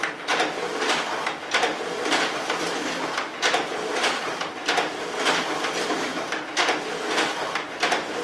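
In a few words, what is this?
document feeder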